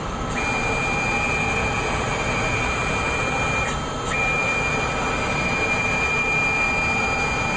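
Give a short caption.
Stepper motors of a JCUT-6090A CNC router whining steadily as its axes are jogged.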